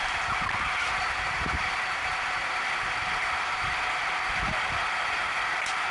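Engine running steadily, with a couple of light knocks.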